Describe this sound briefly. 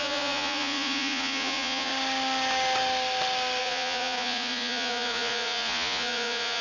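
Washing machine universal motor, run off a microwave oven transformer, whining at a steady high pitch with heavy brush arcing and sparking.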